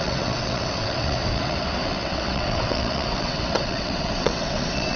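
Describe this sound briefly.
Wood-fire hearth crackling with scattered sharp ticks under a pot of fish roe cooking down its water, over a steady low outdoor rumble.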